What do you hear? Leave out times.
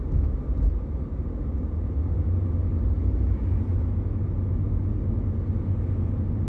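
Car interior while driving: a steady low rumble of engine and tyres on the road.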